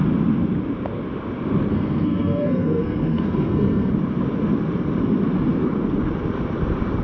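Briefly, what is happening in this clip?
Whitewater rapids rushing loudly and steadily around a kayak paddling through them. Now and then a splash hits close by.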